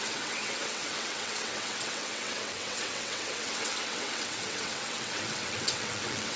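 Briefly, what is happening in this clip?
Heavy rain falling steadily, splashing into standing water on a flooded yard.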